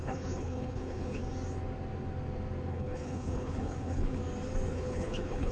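Wheel loader's diesel engine running steadily under load as it drives, heard from inside the cab, with a low rumble and a steady whine. A few knocks and rattles near the end as it rolls over rough ground.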